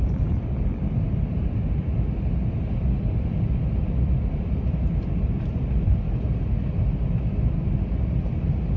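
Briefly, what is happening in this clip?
Steady low rumble inside the cabin of an Airbus A318 taxiing on the ground, its CFM56 engines at low taxi power, with a few faint clicks.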